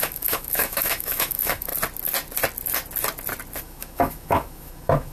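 A deck of tarot cards being shuffled by hand: a quick run of light card clicks, several a second. About three and a half seconds in come a few heavier taps.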